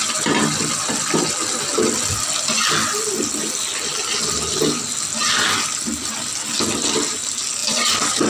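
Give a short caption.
A spatula stirring chicken feet through a wok of boiling chili spice sauce: irregular scrapes and knocks of the spatula against the pan over the wet bubbling and sloshing of the sauce.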